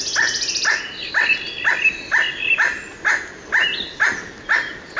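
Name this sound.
toucanet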